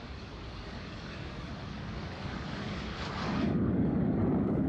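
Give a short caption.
Jet engine noise from a group of Aero L-39 Albatros jet trainers.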